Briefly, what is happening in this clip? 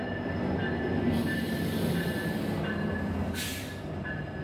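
Metra commuter train passing.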